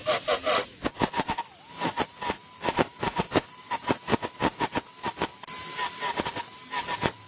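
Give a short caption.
Rotary micromotor handpiece spinning a small bur against a silver tube, texturing the metal in rapid repeated touches.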